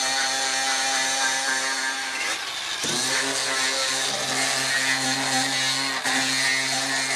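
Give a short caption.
DeWalt cordless grinder with an 80-grit sanding wheel running steadily and sanding wood, with a high motor whine over the scrubbing of the abrasive.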